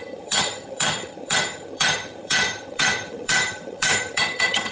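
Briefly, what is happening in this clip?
Hand hammer striking a red-hot steel axe head in steady, regular blows.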